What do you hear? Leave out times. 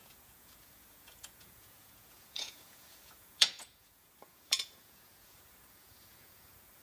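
Irregular sharp metallic clicks and taps from new brake pads and their metal clips being handled and seated in a Nissan Almera's front brake caliper bracket.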